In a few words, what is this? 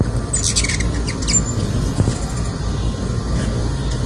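hummingbird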